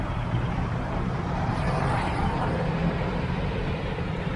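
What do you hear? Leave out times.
Steady low rumble of road and vehicle noise picked up while riding a bicycle.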